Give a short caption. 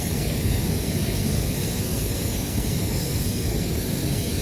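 Steady rushing noise of floodwater flowing across railway tracks, even and unbroken throughout.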